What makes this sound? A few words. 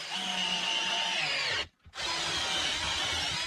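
cordless drill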